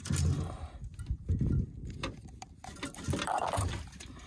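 Irregular clicks, knocks and rattles of a landing net and fishing gear being handled in a small boat as a netted carp is brought aboard, with two louder bumps about half a second in and near the three-and-a-half-second mark.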